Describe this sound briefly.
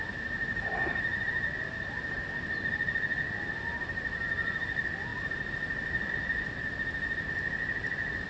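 Insects trilling.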